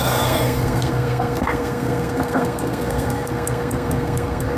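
Hands handling and twisting thin motor wires on a carbon-fibre quadcopter frame: a brief rustle, two light knocks, then a run of faint small ticks, over a steady faint hum.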